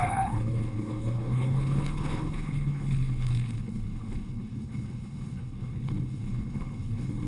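Renault Mégane RS's turbocharged four-cylinder engine running, heard inside the cabin; the engine note holds steady for about four seconds, then drops and quietens as the car eases off.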